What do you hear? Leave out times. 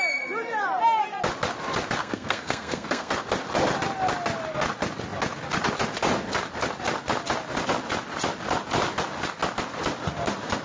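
A whistling firework sounds one long whistle that slowly falls in pitch.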